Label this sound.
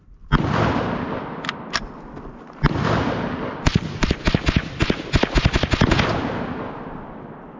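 rifle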